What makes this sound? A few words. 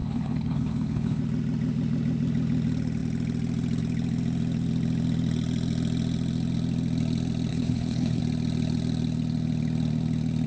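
car engine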